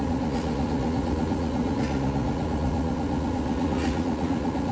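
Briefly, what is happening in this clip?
A motorcycle engine idling steadily, with an even hum that does not change.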